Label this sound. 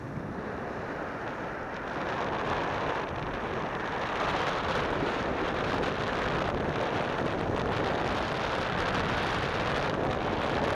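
wind noise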